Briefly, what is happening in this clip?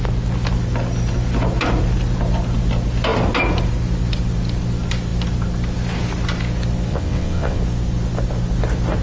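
Banana-plug patch leads clicking and knocking now and then as they are handled and plugged into the sockets of a lab trainer panel, over a steady low hum.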